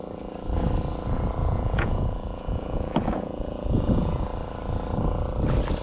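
Fishing boat's engine running steadily at sea, with a low rumble of wind and water and a few short knocks from the handline being hauled in.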